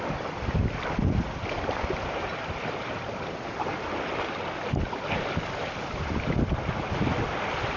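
Water rushing and splashing along the hull of an Albin Accent sailboat running under spinnaker. Wind buffets the microphone in several short gusts.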